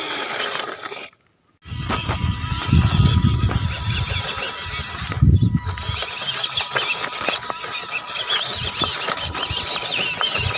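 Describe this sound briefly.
Small RC crawler truck (MN 45 Toyota FJ40 with a 260 brushed motor) driving over gravel and rocks: electric motor and gears whining, tires crunching and scrabbling on stones.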